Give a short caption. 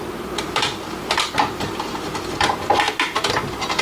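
Hard clear plastic fountain parts clicking and clattering as they are fitted together by hand: a quick, irregular run of small taps and clicks.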